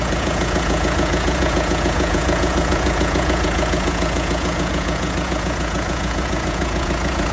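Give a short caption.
1994 Isuzu 4BD2T four-cylinder turbo-diesel engine running on a test stand, idling steadily.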